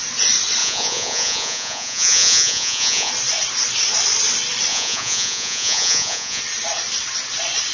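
Electric arc welding on stainless steel railing: a steady frying hiss that swells louder a couple of times.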